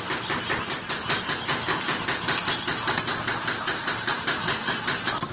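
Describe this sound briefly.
A 50 kg power hammer pounding a red-hot steel hoe blank in rapid, steady blows, with the hammer's motor running under them.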